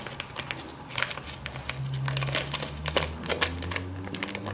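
Small packet of grated lemon zest being crinkled and shaken out over a mixing bowl: a quick run of sharp crackles.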